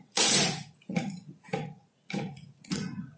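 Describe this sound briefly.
Small screwdriver working the terminal screws of a plastic modular switch plate as a wire is fastened in: a run of short, irregular clicks and scrapes.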